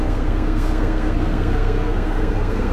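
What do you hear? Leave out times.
Steady low hum inside the passenger car of the Umisachi Yamasachi diesel railcar, its engine idling with the train standing at a platform.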